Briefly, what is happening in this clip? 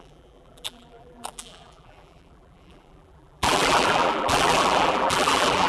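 Revolver shots on an indoor range.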